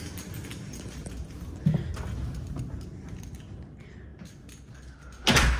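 A door from the garage into the house being opened and shut, with a short knock about two seconds in and a loud, brief bang near the end, over a steady low rumble.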